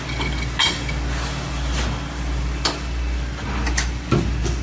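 A few sharp metal clinks, the loudest one with a short ring about a second in and fainter ones later, over a steady low hum.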